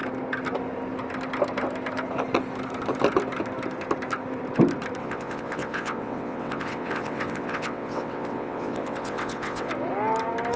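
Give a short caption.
Ratchet straps being cranked down on a load of pipes.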